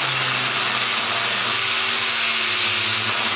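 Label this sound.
angle grinder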